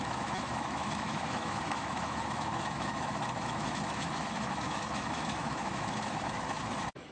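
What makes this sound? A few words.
steam engine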